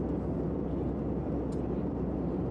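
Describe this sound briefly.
Steady cabin noise inside an Airbus A320 in flight, heard from a seat over the wing: the engines and the air rushing past the fuselage make an even, unbroken low hum and rush.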